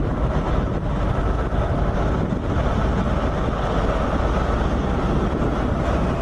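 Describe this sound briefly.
Steady running of an East Coast Class 43 HST power car's diesel engine at a station.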